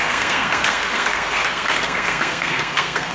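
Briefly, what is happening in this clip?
Audience applauding.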